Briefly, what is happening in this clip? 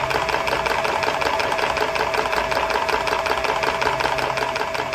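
Rapid, evenly spaced mechanical tapping with a steady ring, the small hammer of a wooden blacksmith automaton striking its miniature anvil.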